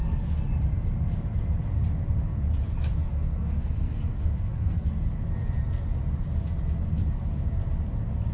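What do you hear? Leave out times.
DB ICE 1 high-speed train running, a steady low rumble of wheels on track.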